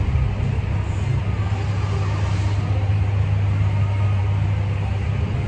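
A steady low hum over an even background noise, with no distinct knocks or voices.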